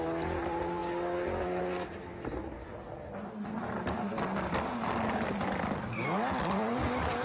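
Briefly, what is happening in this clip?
Ford Fiesta rally car's engine revving hard, rising and falling again and again as it drifts, with tyres squealing and skidding. The sound changes abruptly several times.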